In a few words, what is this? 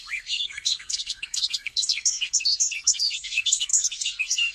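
songbird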